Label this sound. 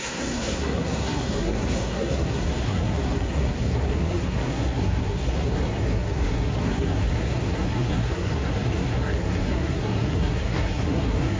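freight train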